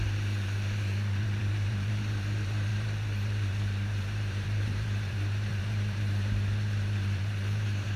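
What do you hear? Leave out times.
Jet ski engine running at a steady cruising speed, a constant low drone, with water rushing and hissing along the hull and wake.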